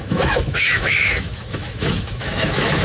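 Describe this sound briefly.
A zipper pulled in several short rasping strokes as clothes are taken out of a bag.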